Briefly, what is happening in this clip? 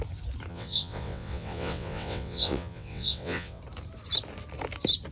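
Hands squeezing and crumbling blocks of gym chalk in loose chalk powder: soft crunching and pattering of powder with small crackles.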